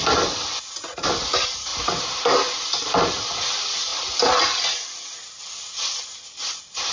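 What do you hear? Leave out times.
A slotted metal spatula scraping and turning diced chicken and red onion around a metal frying pan in irregular strokes, with a light sizzle from the oil underneath.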